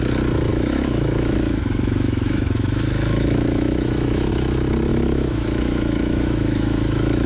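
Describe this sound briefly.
KTM 350 XC-F dirt bike's single-cylinder four-stroke engine running continuously while riding single track, its note rising and falling with the throttle, with scattered short knocks and rattles.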